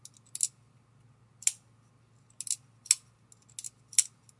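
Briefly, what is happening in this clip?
Kershaw folding knife being flicked open and shut by hand.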